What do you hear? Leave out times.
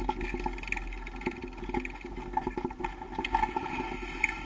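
Small motorcycle engine running at a steady, low pace while riding slowly over a dirt and gravel track.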